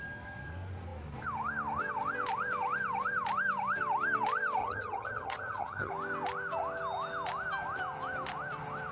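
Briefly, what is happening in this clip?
Police escort siren.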